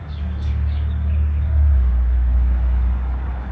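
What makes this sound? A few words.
songbird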